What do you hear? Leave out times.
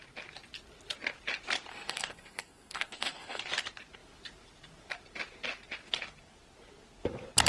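Close-up crunching as dry Ppushu Ppushu ramen snack is chewed, with crinkling of the snack bag: a long run of short crisp crunches.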